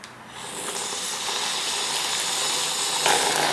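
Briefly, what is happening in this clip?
One long, drawn-out slurp of tortilla soup from a spoon.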